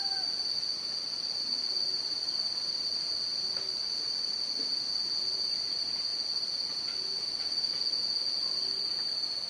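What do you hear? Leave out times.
Steady, unbroken high-pitched chorus of crickets or similar insects.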